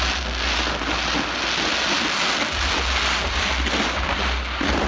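Large fireworks display: a dense, continuous crackling of bursting shells and glitter, over a low rumble that drops out briefly in the middle.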